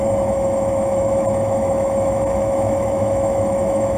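Cessna Grand Caravan C208B's PT6A turboprop engine and propeller running steadily in flight on approach, heard inside the cockpit: an even drone with a steady whine through it.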